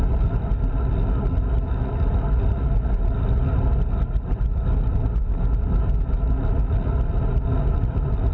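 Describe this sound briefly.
Steady wind buffeting and road rumble on a handlebar-mounted action camera's microphone while riding a road bike, loud and heaviest in the low end.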